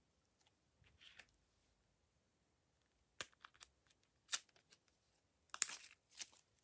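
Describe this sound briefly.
Thick slime being stretched, pulled apart and pressed by hand: scattered sticky clicks and short crackling tears.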